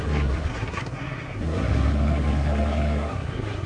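Honda Grom's small single-cylinder engine revving under throttle as the bike is ridden off-road: a short burst near the start, then a longer pull of about a second and a half in the middle before the revs drop back.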